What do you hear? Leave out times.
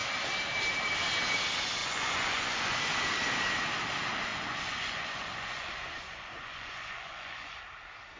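Embraer 190's General Electric CF34 turbofans spooling up to take-off power.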